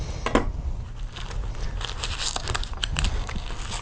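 Hands rummaging in a nylon first aid pouch, with plastic packaging crinkling and rustling in short irregular bursts, busier in the second half, as a sealed space blanket packet is drawn out.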